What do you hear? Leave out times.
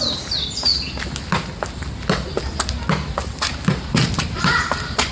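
A soccer ball being juggled with the outside of the foot.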